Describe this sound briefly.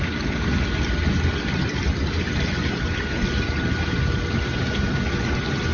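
Pool water trickling steadily.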